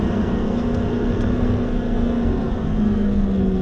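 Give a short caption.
2017 Ford F-350 Super Duty's 6.7-litre Power Stroke turbo-diesel V8 under full throttle, heard from inside the cab, held at high revs in first gear because manual shift mode locked it there.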